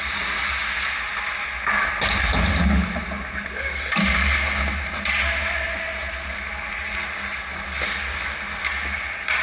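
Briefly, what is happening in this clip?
Ice-rink play: skate blades scraping and carving on the ice, with irregular sharp knocks of sticks and pucks, over a steady low rumble.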